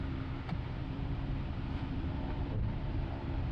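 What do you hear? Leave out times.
Honda Civic's four-cylinder VTEC engine idling steadily, with a few faint clicks.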